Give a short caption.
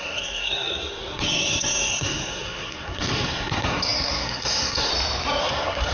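Futsal ball being kicked and bouncing on a sports-hall floor amid players' shouts, all echoing in the large hall.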